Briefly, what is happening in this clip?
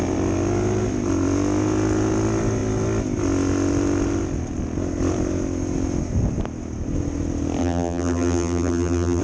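Suzuki DR 400 single-cylinder four-stroke dual-sport motorcycle engine under way, its pitch climbing and dropping again and again as the throttle is opened and closed.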